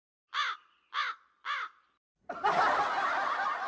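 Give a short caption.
Three short giggles in a row.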